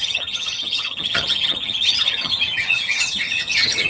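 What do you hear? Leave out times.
Pet cage birds chirping and singing without pause: long high trills and whistles that slide slowly in pitch, mixed with short clicks and chirps.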